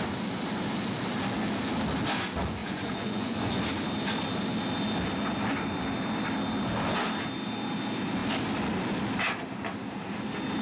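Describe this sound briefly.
JCB backhoe loaders' diesel engines running steadily, with a few sharp knocks scattered through.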